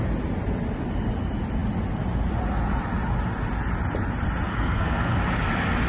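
Street traffic passing, the noise of a car slowly growing louder toward the end, over a steady chorus of crickets on a warm night.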